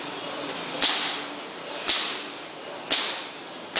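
Pneumatic nail gun firing four times about a second apart into a wooden packing crate, each shot a sharp crack followed by a short hiss of air.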